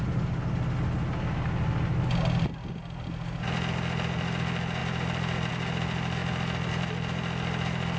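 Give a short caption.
A boat's engine running steadily, a constant low hum of unchanging pitch.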